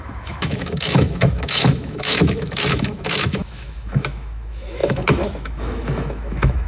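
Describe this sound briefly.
Hands working a VW Caddy's plastic interior trim: push-in trim clips handled, and plastic pillar trim panels knocked and snapped into place.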